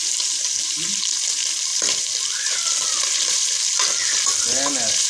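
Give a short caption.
Food sizzling steadily as it fries in hot cooking oil, stirred with a cooking stick that clicks and scrapes against the pan now and then.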